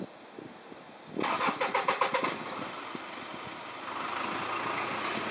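An engine starting: about a second of rapid cranking, then it catches and runs steadily, louder from about halfway.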